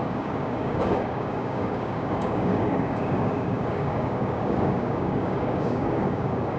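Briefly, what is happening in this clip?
A JR Kyushu 813 series electric train running, heard from inside the front car as steady running noise from the wheels and rails.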